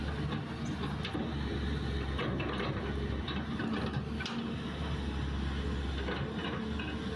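Kobelco hydraulic excavator's diesel engine running steadily as the machine works its boom and arm over a dump truck, with a few sharp knocks now and then.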